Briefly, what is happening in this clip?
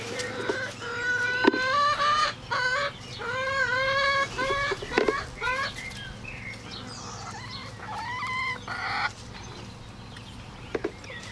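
Domestic hens clucking.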